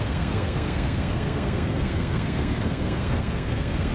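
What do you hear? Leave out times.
Steady wind rumble on the microphone and road noise from a vehicle driving along a highway at speed.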